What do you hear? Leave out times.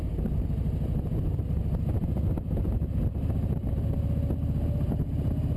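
Kawasaki Vulcan Voyager VN1700's V-twin engine running steadily at road speed, heard from a camera on the bike with wind and road noise.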